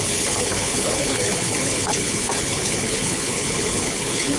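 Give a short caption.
Steady restaurant din with the hiss of meat sizzling on a tabletop Korean barbecue grill. A few light clicks of tongs and cutlery come through it.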